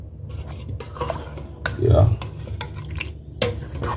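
Chicken broth being poured into curry chicken frying in an Instant Pot, the pot sizzling, with a spoon stirring and a couple of sharp clinks against the pot.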